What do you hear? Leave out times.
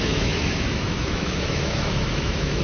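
Road traffic of motorcycles and cars passing over a level crossing, a steady run of engines and tyres.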